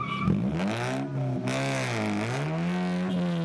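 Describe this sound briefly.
Car engine revved hard again and again, its pitch climbing and falling.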